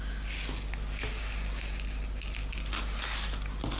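Light clicks and short rustles of square diamond-painting drills being handled in a plastic drill tray, with a sharper click near the end.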